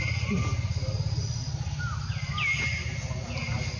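Birds calling outdoors: short calls that fall in pitch, four in a row at uneven spacing, with fainter chirps and a high steady trill behind them, over a steady low rumble.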